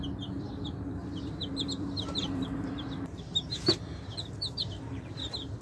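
Baby chicks peeping: many short, high, downward-sliding peeps, often in quick pairs, repeated steadily. A single sharp click stands out about four seconds in.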